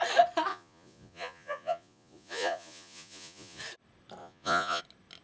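A young woman burping: a drawn-out, rattling belch of over a second, among shorter bursts of voice.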